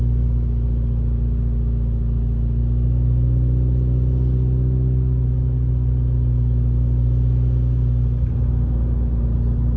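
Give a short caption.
Car engine and road noise heard from inside the cabin while driving.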